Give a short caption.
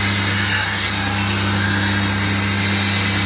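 Belt grinder grinding the edge of a steel shashka blade: a steady grinding hiss of steel on the abrasive belt over the machine's hum.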